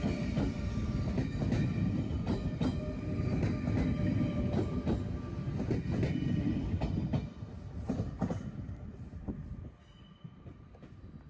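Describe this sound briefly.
Passenger train running close past at speed: a loud rumble with repeated wheel knocks over the rail joints (clickety-clack) and a sustained horn tone during the pass.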